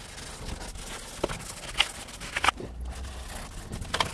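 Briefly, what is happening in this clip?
A cloth rag rubbing gel stain onto bare wood in repeated wiping strokes, with a few sharp small clicks and knocks.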